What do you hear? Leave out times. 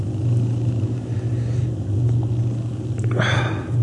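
Domestic cat purring in a steady low rumble that swells and dips with its breathing.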